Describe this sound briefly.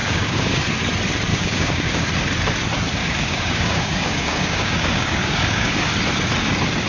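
A lashup of five KiwiRail DX-class diesel-electric locomotives running loud and steady under load as they haul a heavy train past. In the later part the wagons roll by with wheels clacking over the rail joints.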